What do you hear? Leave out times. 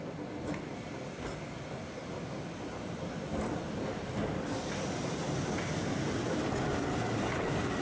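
Double-deck electric tram passing on street track.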